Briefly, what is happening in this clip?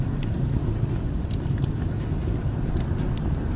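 Wood fire burning in an open fireplace: a steady low rumble from the flames, with scattered sharp crackles and pops from the burning logs.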